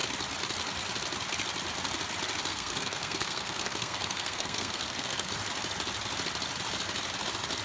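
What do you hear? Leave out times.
HO scale covered hopper cars of a long model freight train rolling past on the track, their wheels making a steady, dense rattle.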